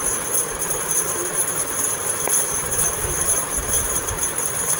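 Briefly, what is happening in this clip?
Steady, high-pitched jingling, like small bells, with a few faint clicks scattered through.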